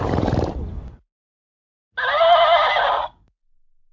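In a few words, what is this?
horse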